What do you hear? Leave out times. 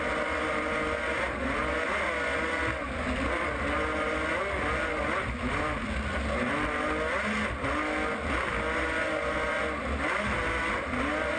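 Offshore racing powerboat's engines running flat out, loud and steady, their pitch wavering up and down as the hull rides the waves, over a rushing hiss of spray and wind, with a few brief thuds.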